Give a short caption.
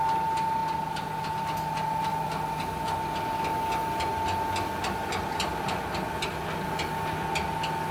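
Toilet-tissue slitter-rewinder running: a steady high whine over a low hum.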